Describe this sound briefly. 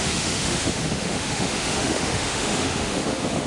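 Mediterranean Sea surf washing onto the shore, with wind buffeting the microphone.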